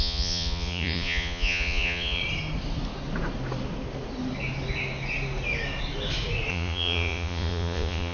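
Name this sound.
songbird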